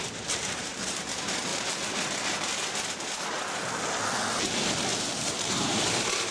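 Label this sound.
boiled sweets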